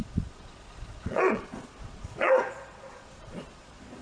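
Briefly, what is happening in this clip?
A dog barking, about six short separate barks.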